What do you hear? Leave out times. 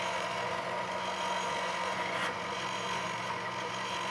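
Drill press running steadily, its bit drilling small holes into a metal block, heard as a continuous hum and whine.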